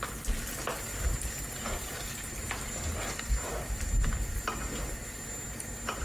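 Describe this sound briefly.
Garlic butter sizzling gently on low heat in a non-stick pan as cooked lobster halves are laid in and moved with a wooden spoon, with scattered clicks and knocks of shell and spoon against the pan.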